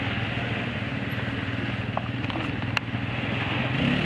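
An off-road vehicle's engine running steadily, then revving higher about three and a half seconds in. A few sharp clicks sound over it.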